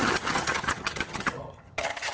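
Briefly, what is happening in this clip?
Crispy fried chili peppers and their plastic bags being handled, crinkling and clicking as the peppers are emptied into a container.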